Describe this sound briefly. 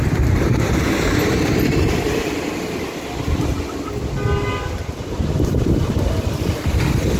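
Outdoor street ambience dominated by wind rumbling on a phone's microphone, rising and falling unevenly.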